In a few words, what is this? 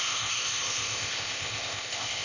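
drill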